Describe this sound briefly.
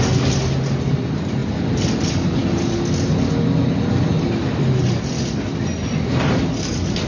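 City bus engine and road noise heard from inside the bus as it drives, the engine note climbing and dropping several times. A few sharp clunks and rattles are heard along the way.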